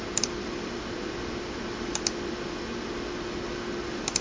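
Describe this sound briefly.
Computer mouse clicking.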